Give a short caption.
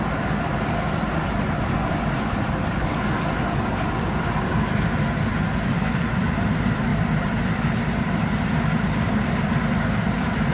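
Yanmar rice combine harvester's diesel engine and threshing machinery running steadily, close by.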